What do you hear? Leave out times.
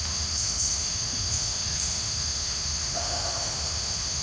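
Insects droning steadily at a high pitch.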